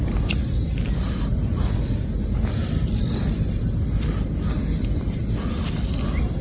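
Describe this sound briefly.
A steady chorus of insects with a continuous high-pitched buzz, over a low rumble. Faint footsteps fall at a regular pace on the paved path.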